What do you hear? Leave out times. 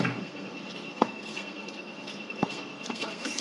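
Handling noises at a workbench.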